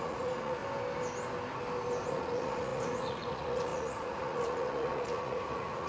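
Electric motor of a patio awning running steadily as the awning extends, a constant hum with a steady tone.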